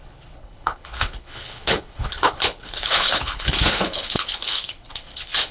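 Gold foil trading-card pack wrapper being crinkled and torn open by hand, with irregular clicks and taps of cards and plastic card cases handled on the table.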